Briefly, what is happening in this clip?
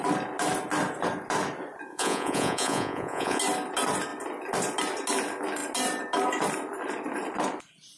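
Dry ginger pieces being dry-roasted in a stainless steel kadai, clattering and knocking against the metal as they are stirred and tossed with a wooden spatula, the pan ringing after the knocks.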